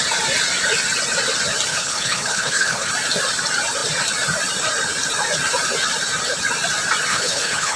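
Small stream in a ditch trickling and babbling steadily over the shallows, a continuous gurgle with fine crackling detail.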